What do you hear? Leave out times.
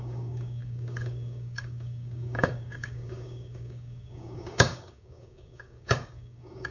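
Sparse, irregular small metallic clicks and ticks of a lock pick probing the pin stack of a 38 mm Ace brass padlock held under a tension wrench, where the pins are bound tightly.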